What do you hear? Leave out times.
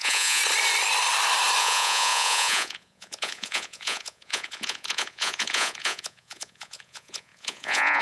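Old Bosch mains-powered hammer drill running in spurts.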